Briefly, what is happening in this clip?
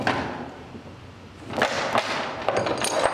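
Steel tie-down chain rattling and clanking as it is pulled through and hooked on a flatbed trailer to secure a steel coil.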